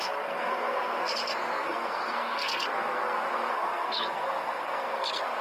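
Nestling birds giving short, high begging chirps, about five brief bursts, as they are hand-fed with tweezers, over a steady background hiss.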